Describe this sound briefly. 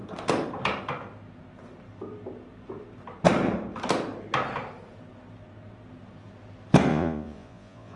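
Chiropractic drop table's pelvic section dropping under repeated hand thrusts.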